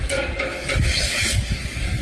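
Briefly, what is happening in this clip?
Irregular clicks and scraping as metal dash parts and bolts are handled on a tractor, with wind rumbling on the microphone.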